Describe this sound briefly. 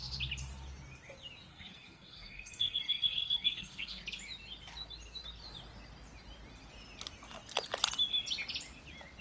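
Small birds chirping and twittering over a low background hum, with a few sharp clicks and knocks scattered through.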